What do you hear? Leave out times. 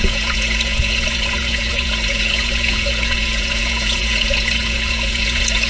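Muffled water sounds heard with the microphone underwater: a steady low hum and faint hiss, broken by a few short knocks of water moving as a swimmer kicks overhead.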